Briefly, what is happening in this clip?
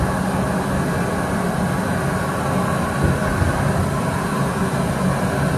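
Rebuilt Bulleid Battle of Britain class steam locomotive 34059 standing at the platform, giving off a steady hiss of steam.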